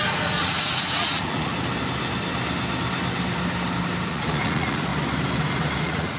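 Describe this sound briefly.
KAI CC 201 diesel-electric locomotive standing with its engine idling, a steady low drone.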